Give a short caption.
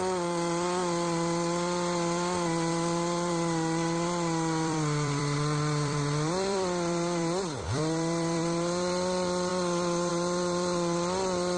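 Gas chainsaw at full throttle, ripping lengthwise through an applewood log.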